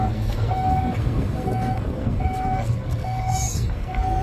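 A vehicle's reversing alarm beeping steadily, one short single-pitched beep a little under once a second, over a continuous low rumble.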